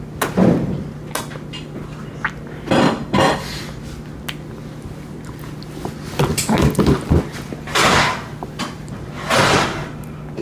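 A toddler's hands slapping and sweeping across a plastic high-chair tray strewn with spaghetti: irregular taps and knocks with a few short scraping swipes, the loudest about three seconds and eight seconds in.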